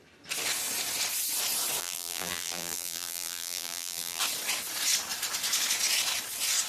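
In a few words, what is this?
aerosol spray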